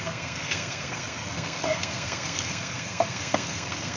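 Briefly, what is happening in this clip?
Sliced shallots, garlic and carrot sticks sizzling steadily in oil in a wok, stirred with a wooden spatula that scrapes and taps against the pan now and then.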